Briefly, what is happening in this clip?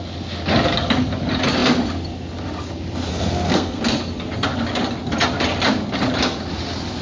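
Hydraulic excavator's diesel engine running steadily while its bucket chops an oil palm trunk into chips, with repeated sharp, irregular knocks and cracks as the bucket bites into the fibrous wood.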